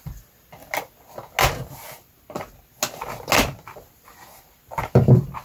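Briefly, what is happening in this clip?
Plastic toy packaging and a plastic action-figure vehicle being handled: a string of separate sharp clicks and knocks.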